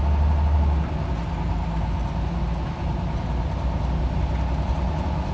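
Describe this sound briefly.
Single-deck bus driving, heard from inside the passenger cabin.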